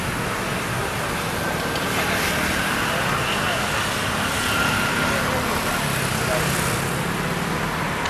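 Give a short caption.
City street traffic: cars and motor scooters passing close by one after another over a steady hum.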